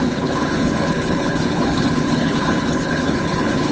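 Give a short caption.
Large drill press running steadily: a constant motor hum with a steady high whine over it.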